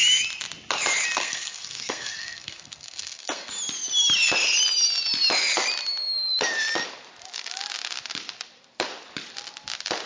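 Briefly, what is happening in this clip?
Aerial fireworks display: a rapid, irregular run of sharp bangs and crackles as shells burst overhead, going on without a break.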